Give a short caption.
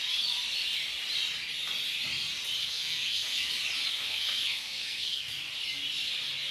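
Many small birds chirping together in a dense, steady high-pitched chorus, with no single call standing out.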